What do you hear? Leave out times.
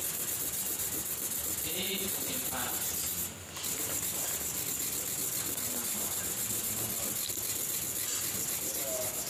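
Pencil shading back and forth over paper: a faint, steady scratchy rubbing, broken off briefly a few times.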